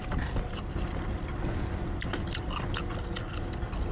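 Chewing and lip-smacking of people eating noodles, with a handful of short sharp clicks a little over two seconds in and one near the end, over a steady low rumble.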